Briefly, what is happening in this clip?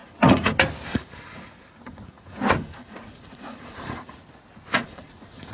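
A few sharp clicks and knocks, spread out and irregular, from parts being handled and fitted inside a 3D printer's enclosure.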